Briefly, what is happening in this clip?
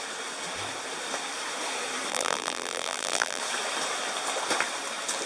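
Steady rush of flowing water, with a few faint clicks scattered through it.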